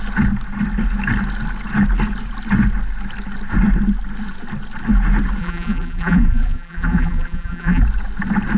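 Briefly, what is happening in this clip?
Small Sabot sailing dinghy driving through choppy water: waves slapping and splashing against the hull, with wind buffeting the microphone in an uneven, surging rumble.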